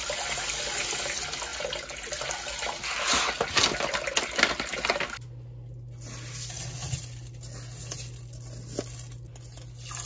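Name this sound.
running water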